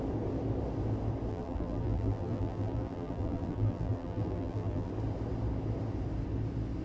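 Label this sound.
aircraft engine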